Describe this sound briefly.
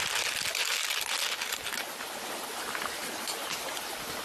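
Metal spoon stirring cockles in a simmering tamarind sauce in a clay pot.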